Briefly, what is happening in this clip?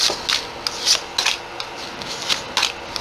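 Tarot cards being handled.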